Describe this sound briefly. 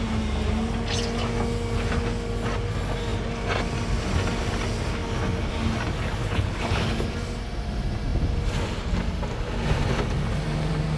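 Volvo ECR235EL excavator running steadily with a low rumble and a steady hum while its tiltrotator bucket digs gravel. Scattered sharp knocks and stone rattles come from the bucket scraping the ground.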